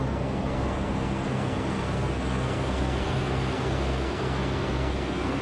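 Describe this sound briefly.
Tractor engine running steadily under load while pulling and driving a multi-deck rotary mower through grass.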